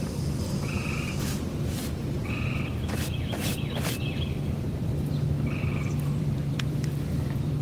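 Frogs calling, short calls repeating every second or two, over a faint steady low hum, with a few light clicks.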